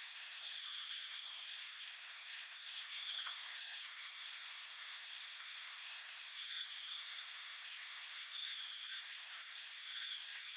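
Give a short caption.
Evening chorus of insects: a steady high-pitched drone.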